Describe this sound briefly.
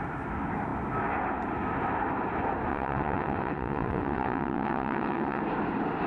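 Airbus A330 twin-engine jet airliner at takeoff thrust, running down the runway and climbing out.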